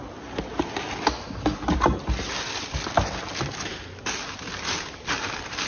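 A cardboard shoe box being handled and opened, with sharp knocks and scrapes. About two seconds in, this gives way to crinkling and rustling of the paper wrapping as the boots are pulled out and unwrapped.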